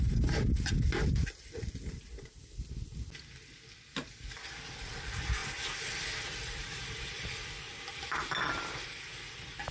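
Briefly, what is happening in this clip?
Long slotted metal spoon stirring and scraping onions and meat frying in a large steel pot over a wood fire, with a steady sizzle.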